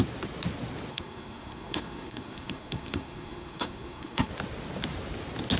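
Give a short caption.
Lock pick working the pin tumblers of a Lockwood 120N 50 mm brass padlock: small sharp metallic clicks at irregular intervals.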